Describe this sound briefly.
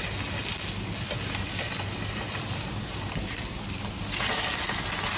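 Egg-soaked bread frying as French toast in a pan, with a steady sizzle that gets louder in a few stretches.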